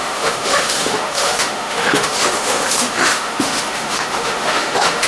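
Cardboard box flaps being opened and the paper and foam packing inside handled: an irregular run of rustles, scrapes and light knocks.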